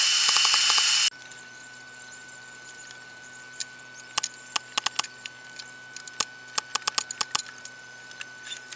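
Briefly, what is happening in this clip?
Workshop sounds.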